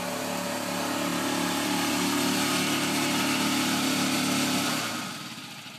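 Yamaha golf cart's engine running steadily under throttle, growing louder as the cart drives up out of the mud toward the listener, then stopping about four and a half seconds in.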